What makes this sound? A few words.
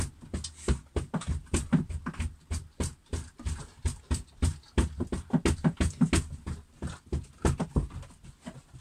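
dogs eating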